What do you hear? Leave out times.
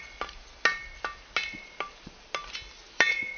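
Spatula and ladle knocking and scraping in a brass uruli, each strike ringing the pan briefly, while pieces of asafoetida fry in hot oil.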